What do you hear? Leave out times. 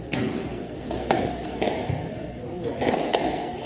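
Squash rally.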